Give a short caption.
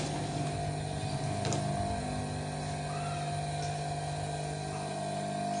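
Industrial sewing machine stitching free-hand embroidery in loud runs.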